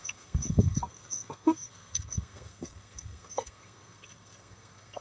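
A lurcher and hens feeding from a metal tray: scattered sharp pecking clicks and eating noises, with low rumbling bursts, the loudest about half a second in. Faint high chirps sound now and then.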